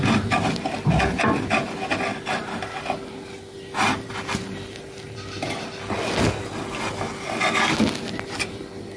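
Wooden spatula scraping and rubbing against a frying pan as small semolina flatbreads are lifted and turned over, in several short bouts, over a faint steady hum.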